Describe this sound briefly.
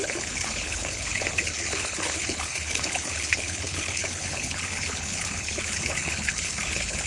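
Tea trickling as it is poured from a kettle into a glass jar, over a steady background hiss.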